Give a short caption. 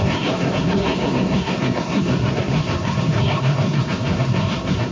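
Battery-powered toy trains running on plastic track, a steady whir and fast clicking of the motors and wheels.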